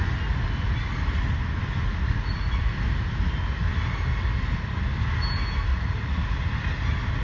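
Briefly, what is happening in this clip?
BNSF mixed freight train's cars rolling past: a steady rumble of wheels on rail, with faint scattered ticks.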